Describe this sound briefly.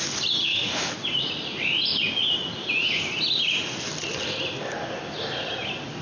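Wild birds singing in woodland.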